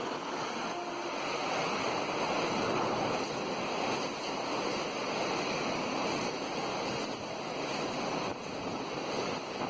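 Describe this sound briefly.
Heavy rain with electric trains rushing through a station at speed: a steady, loud rush of rain and passing train noise.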